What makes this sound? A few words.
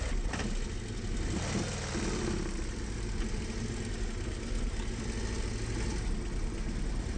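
motorcycle engine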